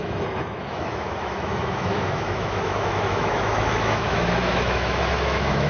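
City street traffic close by: the steady drone of a large vehicle's engine over road noise, its low hum a little stronger past the middle.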